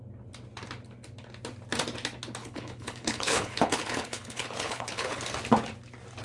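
Plastic food packaging crinkling and rustling as packs of a dog's rice-cake soup kit are opened and handled. The crinkling is dense from about one and a half seconds in until about five and a half seconds in, and ends in one sharp crack. A low steady hum sits underneath.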